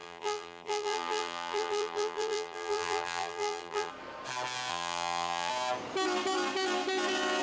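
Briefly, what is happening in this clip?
Truck air horns sounding in many short, rapid toots, some at a lower pitch.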